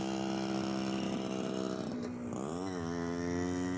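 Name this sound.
jet engine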